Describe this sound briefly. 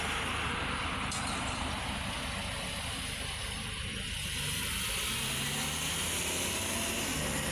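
Road traffic at a signalled intersection: cars passing and pulling away, their engines rising in pitch as they accelerate, over a steady hiss of tyres on the road.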